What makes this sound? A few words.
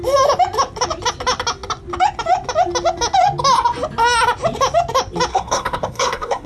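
baby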